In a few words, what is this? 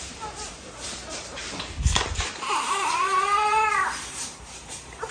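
dog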